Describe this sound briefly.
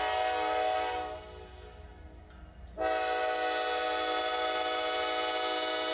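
Lead Norfolk Southern diesel locomotive's air horn sounding the grade-crossing pattern: long, long, short.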